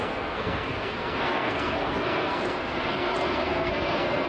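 Airbus A380 airliner's four turbofan engines at climb power as it passes overhead and climbs away: a loud, steady jet noise with a faint hum held within it.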